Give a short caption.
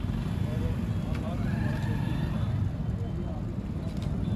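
Street and traffic noise: motorcycles and other vehicles running and passing at a checkpoint, a steady low rumble with indistinct voices in the background.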